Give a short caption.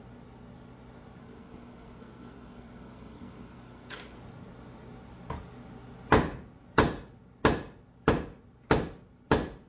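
Heavy hammer blows driving a maple wedge into the top of a hickory axe handle to seat a Plumb rafting axe head. A few scattered strikes.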